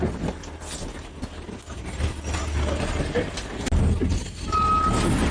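Inside a city bus: metal fittings rattle and click over a low engine and road rumble. The rumble jumps suddenly louder about three and a half seconds in, and a brief high-pitched tone sounds about a second later.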